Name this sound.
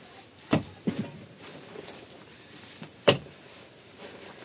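pickaxe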